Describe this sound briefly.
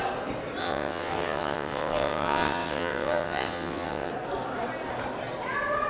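A basketball being dribbled on a hardwood gym floor, with scattered voices of players and spectators in a large gymnasium.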